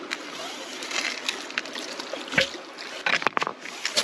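Hand-pumped suction dredge gun slurping up muddy water and gravel from a bedrock crevice, a steady sloshing hiss broken by several sharp clicks.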